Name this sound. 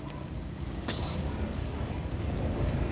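traffic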